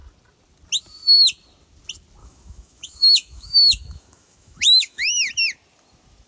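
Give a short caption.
A handler's whistle giving herding commands to a sheepdog working sheep: short, high whistle notes in several groups, some sliding up and down in pitch.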